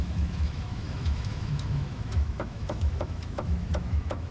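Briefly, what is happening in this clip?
Low, steady engine and traffic rumble of a busy street.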